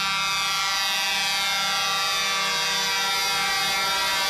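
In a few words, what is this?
air horn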